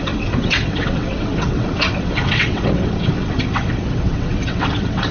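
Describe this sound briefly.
Fingers rummaging through a bowl of boiled crawfish, the hard shells clicking and crackling against each other in irregular sharp clicks.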